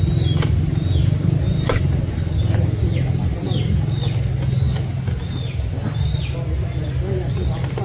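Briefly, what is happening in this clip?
A steady, high-pitched chorus of crickets and other insects.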